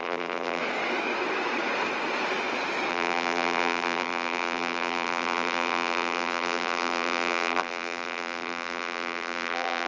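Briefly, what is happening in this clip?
EN57 electric multiple unit pulling away from the platform and rolling past.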